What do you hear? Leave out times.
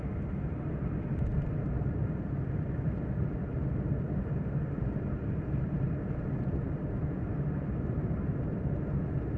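Steady low road-and-engine rumble inside a moving car's cabin on a paved highway.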